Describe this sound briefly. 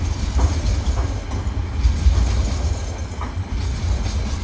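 Container wagons of a freight train rolling past close by.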